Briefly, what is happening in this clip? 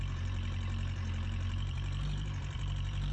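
Allis-Chalmers 715B backhoe's engine running as the machine is driven.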